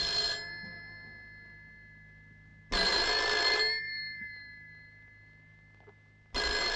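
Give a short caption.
Telephone bell ringing.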